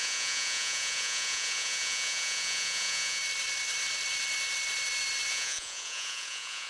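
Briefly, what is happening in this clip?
Corded 3/8-inch electric drill spinning a .223 Remington brass case against a hand-held primer pocket uniforming tool, reaming the small rifle primer pocket out to take a large rifle magnum primer. The drill runs in three spells.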